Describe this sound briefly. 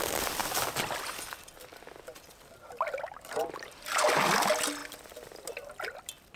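A small metal pot dipped into water and filled, water splashing and sloshing in several bursts.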